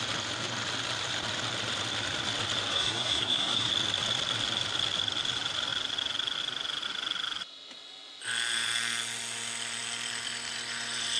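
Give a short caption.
Milling machine running with a face mill cutting across a metal plate clamped in a vise: a steady machining whine with a high ringing tone.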